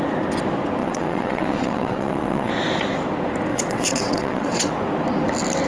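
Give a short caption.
Fingers handling a plastic Kinder Creamy snack cup: scattered light clicks and taps of plastic.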